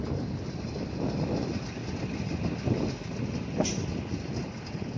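Small crawler bulldozer's diesel engine running as the machine travels, its steel tracks clanking and rattling. A brief sharp metallic sound cuts through about three and a half seconds in.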